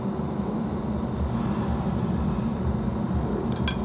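Steady low background hum and hiss of room noise, with one short, sharp click just before the end.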